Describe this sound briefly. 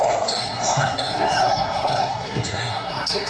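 Basketball being dribbled on a hardwood court, with players and onlookers calling out now and then, echoing in a large gym.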